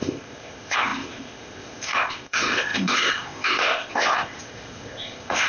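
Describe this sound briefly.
A kitchen knife slicing tomatoes on a cutting board.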